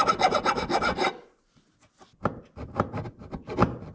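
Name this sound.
rotary tool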